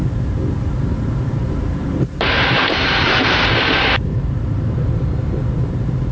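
Steady low rumble of the Cirrus SF50 Vision Jet's cabin during the landing rollout. About two and a half seconds in, a burst of radio hiss switches on abruptly and cuts off just under two seconds later.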